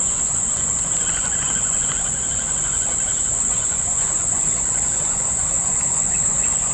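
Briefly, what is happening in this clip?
Steady high-pitched insect drone.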